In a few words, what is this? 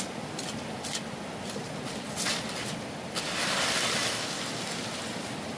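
rustling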